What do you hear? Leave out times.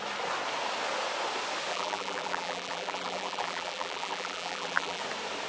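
An SUV driving away through a shallow river ford, its engine running low and its tyres splashing and churning through the water.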